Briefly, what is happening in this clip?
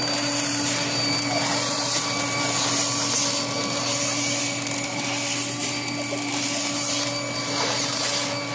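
Air-cushion packaging machine running, its blower giving a steady hum and hiss as it inflates film into a chain of air pillows.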